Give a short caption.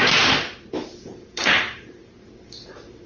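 Magnetic construction sticks and steel connector balls clicking together and tapping on a wooden tabletop as a shape is put together.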